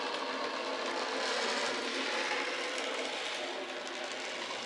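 Bachmann Narrow Gauge Rusty, a small die-cast HOn30 model locomotive, running on N-gauge track: a steady whir of its little electric motor and wheels on the rails, a little louder about one and a half seconds in.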